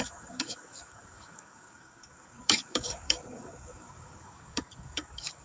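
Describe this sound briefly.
Close-up eating sounds of chewing squid in adobo.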